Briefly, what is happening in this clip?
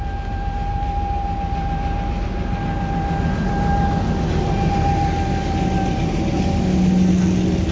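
PKP ST44 diesel locomotive (Soviet M62 type, two-stroke V12) approaching at the head of a freight train.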